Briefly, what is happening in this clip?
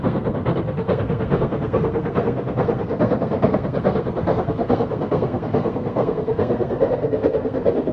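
Double-chimney BR Standard Class 4 4-6-0 steam locomotive hauling a passenger train.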